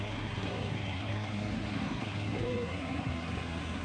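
Small engine running steadily at a constant speed, a low even hum.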